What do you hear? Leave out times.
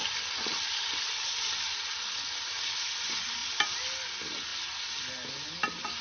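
Sliced onions sizzling in hot oil in an aluminium pot.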